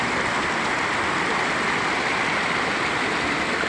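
Muddy floodwater rushing in a fast, churning torrent: a steady, even rush of water.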